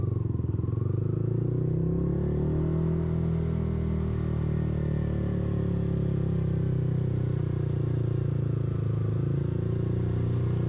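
Yamaha R15M's 155 cc single-cylinder engine pulling away at low speed, the revs rising over the first couple of seconds and then holding steady as the bike cruises slowly.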